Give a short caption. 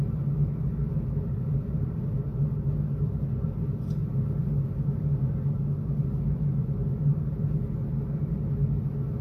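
Steady low background hum.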